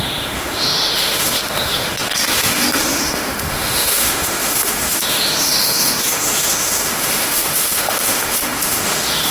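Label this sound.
ferro rod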